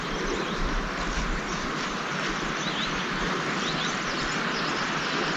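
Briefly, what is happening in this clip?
Steady, even rushing outdoor noise, with a few faint, short, high bird chirps over it.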